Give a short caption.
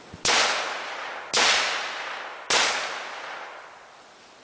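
Four gunshots.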